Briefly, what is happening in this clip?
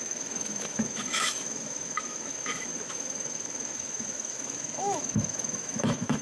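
Insects trilling in one steady high-pitched note.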